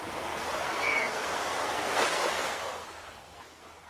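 Ocean waves washing onto a shore, swelling about two seconds in and then fading out toward the end.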